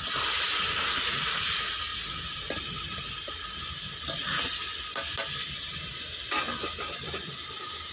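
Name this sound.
simmering curry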